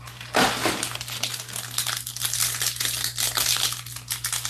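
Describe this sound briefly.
Trading-card hanger boxes being opened: cardboard handled and torn, and the cards' cellophane wrappers crinkled and ripped open, in spells of crackling rustle with clicks and taps between.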